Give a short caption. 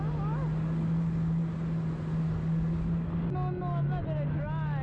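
Yamaha jet ski engine running hard at speed, with a steady rushing of water spray and wind.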